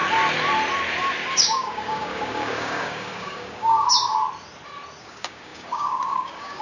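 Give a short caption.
Caged zebra dove (perkutut) cooing.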